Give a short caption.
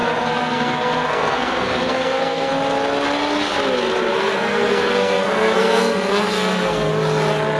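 Several four-cylinder Super Stock dirt-track race cars running hard around the oval, their engine notes rising and falling as they lap. It gets louder several times as cars pass close by.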